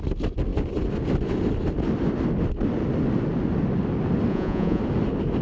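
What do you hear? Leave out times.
Strong wind blowing across the microphone: loud, gusty buffeting.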